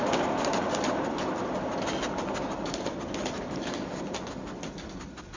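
G-scale model train running along its track: a steady whir with many sharp clicks from the wheels on the rails, fading steadily and dying out near the end.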